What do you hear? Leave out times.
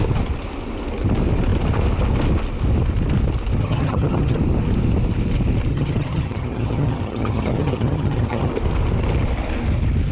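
Mountain bike rolling along a dirt trail: steady tyre rumble with frequent small knocks and rattles from the bike, under heavy wind buffeting on the microphone.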